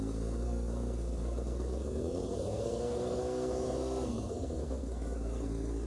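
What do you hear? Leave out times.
Honda CBR1000RR inline-four running through a Toce dual-tip exhaust: idling.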